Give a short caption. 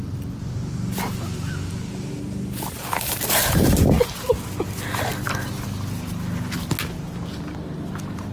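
A German shepherd moving about on grass.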